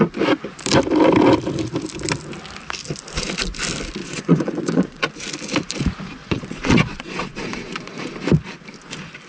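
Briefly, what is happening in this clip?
Irregular handling noises: sharp clicks and knocks scattered throughout, with scraping and rustling between them and no motor running.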